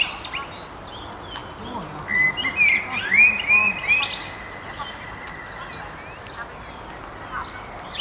Parkstraße, Bad Berka, Deutschland - A blackbird in Spring 2021
A binaural recording. Headphones recommended for best listening experience.
At a Klinikum where a blackbird was taped in its full acoustic element.
Recording technology: Soundman OKM, Zoom F4.
Thüringen, Deutschland